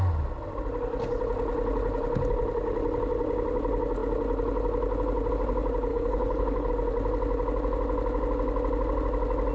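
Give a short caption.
Motorcycle engine running steadily while riding a gravel road.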